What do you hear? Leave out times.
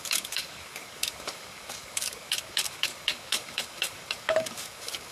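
A knife or machete striking bamboo poles and splitting them into strips. Runs of sharp taps and cracks come in quick series.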